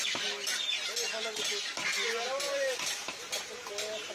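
A large fish-cutting knife scraping and knocking against a carp and the wooden chopping block: a quick run of sharp scrapes and clicks. Crows call in the background.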